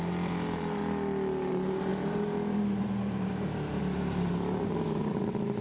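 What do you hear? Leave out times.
Superbike racing motorcycle engines running loud at high revs, their pitch climbing and dropping as the bikes accelerate and shift.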